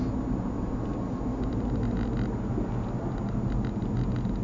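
A car's engine and tyres heard from inside the cabin while cruising at a steady speed: a steady low drone.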